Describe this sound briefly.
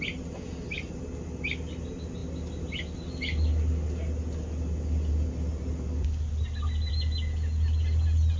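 Farmyard ambience: insects buzzing.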